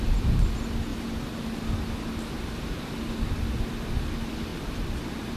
Ballard Locks - Ballard Locks #1
The Hiram M. Chittenden Locks, popularly known as the Ballard Locks, raise and lower boats traveling between freshwater Lake Washington and saltwater Puget Sound, a difference of 20 to 22 feet (depending on tides). A couple hundred yards downstream is a scenic overlook, almost directly beneath the Burlington Northern trestle bridge shown on the cover. From that spot we hear a portrait of commerce in 3-dimensions: by land, by air and by sea.
Major elements:
* The distant roar of the lock spillway and fish ladder
* Alarm bells signifying the opening of a lock
* Boats queuing up to use the lock
* Two freight trains passing overhead (one long, one short)
* A guided tour boat coming through the lock
* Planes and trucks
* Two walkers
* Seagulls and crows